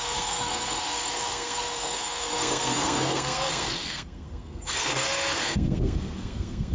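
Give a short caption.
Power drill boring a hole into a large steel hex nut clamped in a bench vise.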